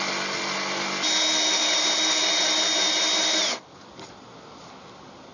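A jigsaw with a fine-toothed metal blade is cutting 6mm aluminium plate. After about a second it gives way abruptly to an electric drill boring through the plate with a steady high whine. The drill stops suddenly a little after halfway through.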